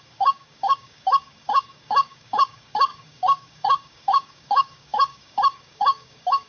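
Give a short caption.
White-breasted waterhen calling.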